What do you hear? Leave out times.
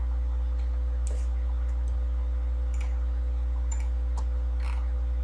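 Computer mouse clicking: about half a dozen single clicks at irregular intervals while working in a CAD program, over a steady low electrical hum.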